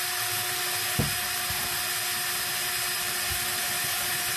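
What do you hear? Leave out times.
Cordless drill running steadily as its bit bores the pivot hole for a circle cutter into a galvanized sheet-metal duct plenum.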